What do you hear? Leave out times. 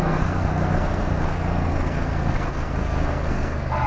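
Honda Rebel 1100 DCT's parallel-twin engine under way, accelerating.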